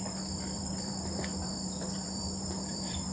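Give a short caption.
Night chorus of crickets and other insects: a steady high-pitched trilling with a faster regular chirping pulse beneath it, over a low steady drone.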